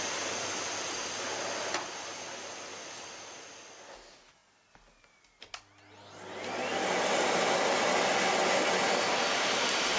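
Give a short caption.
Vacuum cleaner running.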